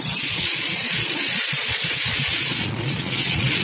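Aluminium foil crinkling as it is folded over a whole fish into a packet: a long rustle for nearly three seconds, then shorter crackles near the end.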